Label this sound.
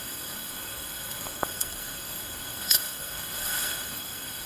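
gunshot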